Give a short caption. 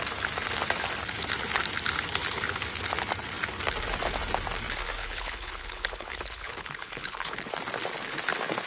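Dense, continuous wet crackling and clicking of a writhing mass of maggots, over a low rumble that cuts in and out a few times.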